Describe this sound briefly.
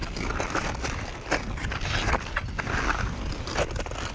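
Crampon-spiked mountaineering boots crunching and scraping on glacier ice and hard snow, in irregular steps, over a steady low rumble.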